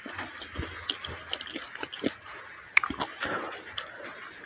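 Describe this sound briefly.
Close-miked eating sounds from saucy masala chicken wings and chips: wet chewing and lip smacking, with irregular sharp clicks.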